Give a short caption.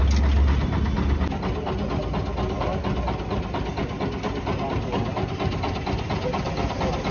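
An engine running steadily with a loud low hum amid street noise.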